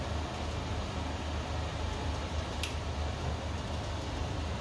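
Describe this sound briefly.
Steak sizzling steadily in a hot pan over a low steady hum.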